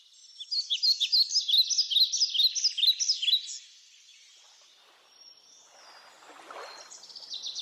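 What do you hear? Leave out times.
Songbirds singing.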